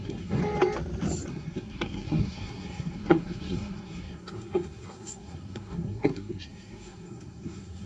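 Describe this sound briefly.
Water slapping against the hull of a drifting fishing boat, with frequent knocks and clicks from the boat and tackle.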